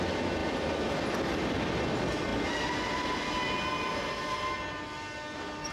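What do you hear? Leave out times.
Moscow Metro train pulling into the platform and braking to a stop.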